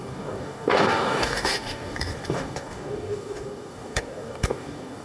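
Thin sheet metal being handled at a manual sheet-metal folding machine: one ringing metallic clink about half a second in, then a few light taps as the sheet is set into the clamp.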